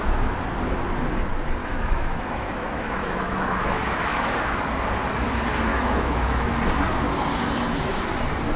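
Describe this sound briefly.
City street ambience: a steady rush of road traffic going by.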